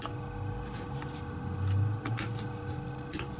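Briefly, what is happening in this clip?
Screwdriver working the small mounting screws of a throttle position sensor on a throttle body.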